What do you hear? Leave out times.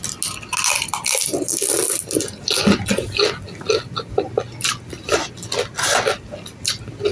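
Someone crunching and chewing crisp fried puri shells, in uneven bursts of crackling and munching with short pauses between.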